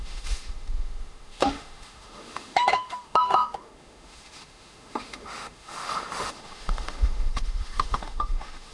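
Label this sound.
hand saw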